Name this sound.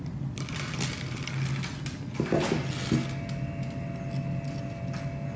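soap carving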